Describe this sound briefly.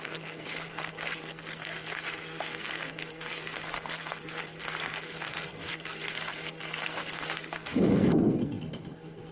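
Chicken pieces deep-frying in hot oil.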